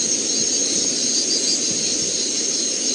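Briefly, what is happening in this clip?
Night forest ambience: insects trilling in a steady, high, even chorus over a steady low rushing noise, with faint soft ticks here and there.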